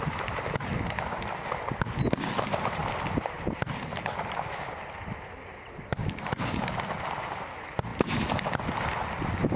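Rifle shots on a fullbore target range: sharp cracks from several rifles at irregular intervals, a few much louder than the rest, over a steady rushing background noise.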